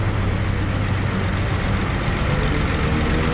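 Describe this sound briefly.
City road traffic: a steady rush of passing motor vehicles with a low engine hum that shifts as they go by.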